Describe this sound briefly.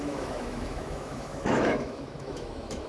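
JCB tracked excavator's engine running steadily while it digs.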